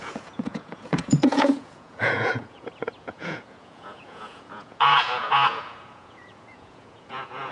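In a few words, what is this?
poultry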